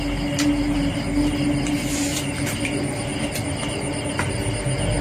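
Crickets and other night insects trilling steadily, with a low steady hum under them. A few small clicks and knocks from a bottle and plastic cup being handled, and a short hiss about halfway through.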